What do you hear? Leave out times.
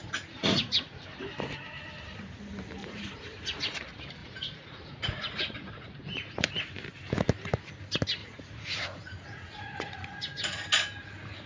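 Goats and kids bleating a few times, with scattered sharp clicks and knocks of handling and movement among them.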